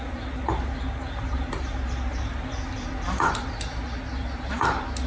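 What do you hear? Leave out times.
Steel cleaver chopping through a white vegetable onto a wooden cutting board: four separate chops.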